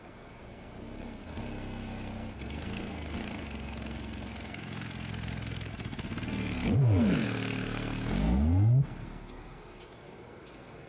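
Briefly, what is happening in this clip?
Sundown Audio SA-8 V3 8-inch subwoofer driven on a test bench with low bass test tones.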